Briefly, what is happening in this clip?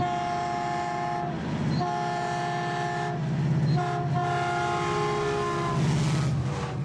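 Caltrain diesel passenger locomotive running toward the camera and blowing its multi-tone horn in a long, long, short, long pattern, the grade-crossing signal.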